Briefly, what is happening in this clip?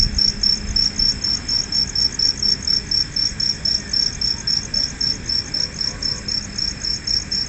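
A cricket chirping in a fast, even, high-pitched pulse that keeps on without a break.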